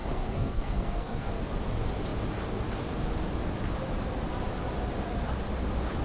Ascolto il tuo cuore, città, I listen to your heart, city. Several chapters **SCROLL DOWN FOR ALL RECORDINGS** - Windy afternoon on terrace in the time of COVID19: soundscape.
"Windy afternoon on terrace in the time of COVID19": soundscape.
Chapter CLIII of Ascolto il tuo cuore, città. I listen to your heart, city
Thursday January 14th 2021. Fixed position on an internal terrace at San Salvario district Turin, more then nine weeks of new restrictive disposition due to the epidemic of COVID19.
Start at 01:40 p.m. end at 02:03 p.m. duration of recording 33’05”
Piemonte, Italia, 14 January 2021, ~14:00